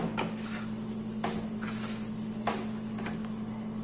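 Hands kneading a crumbly cornmeal dough in a plastic bowl: soft handling noise with a few faint knocks against the bowl.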